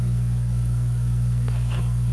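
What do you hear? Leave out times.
A steady low hum with a faint hiss over it, unchanging throughout, broken by a few faint ticks.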